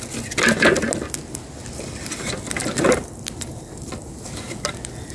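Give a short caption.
Wood campfire crackling, with scattered sharp pops over a low steady rumble.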